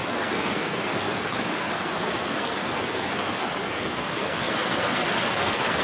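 A fast rocky river rushing through white-water rapids: a steady, even noise of flowing water, a little louder near the end.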